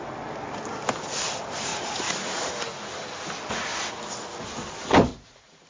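Rustling and small knocks of an SUV's rear seat and cabin trim being handled as someone moves into the rear seats, then one sharp thump about five seconds in.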